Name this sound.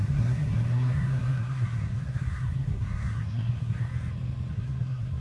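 motorcycle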